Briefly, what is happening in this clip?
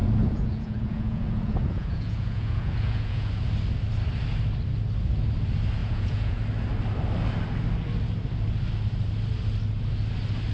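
Passenger ferry's engine running with a steady low drone, under wind blowing across the microphone and sea water rushing past the hull.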